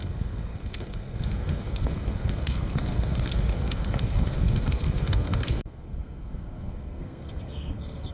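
A fire burning, with a low rumble and many sharp crackles and pops, stops abruptly about five and a half seconds in. A quieter outdoor ambience follows, in which a bird gives a short run of chirps.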